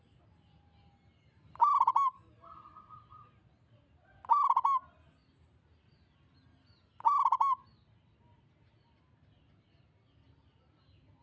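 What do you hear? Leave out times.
Zebra dove (perkutut) cooing.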